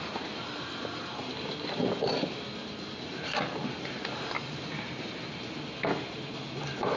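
Metal knocks and clinks of the finned cast-iron cylinder of a Chaise Vega stationary engine being worked loose and lifted off its piston. There are about seven sharp knocks spread through, the loudest about three seconds in.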